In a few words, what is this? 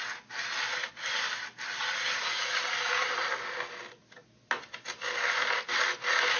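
blade sharpening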